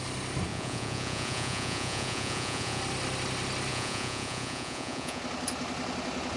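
Diesel engine of a parked fire engine idling: a steady low hum that turns into an even, pulsing hum about five seconds in.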